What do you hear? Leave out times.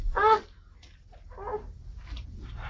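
Brief voice sounds, short exclamations and mutterings, over a steady low hum.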